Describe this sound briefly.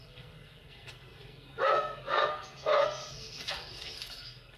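A dog barking: one bark.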